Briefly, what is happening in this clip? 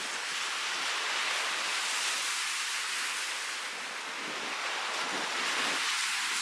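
Small lake waves breaking and washing up a sandy beach.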